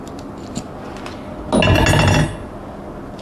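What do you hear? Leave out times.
Hand threading work with an M6 tap: faint scattered clicks for most of the time.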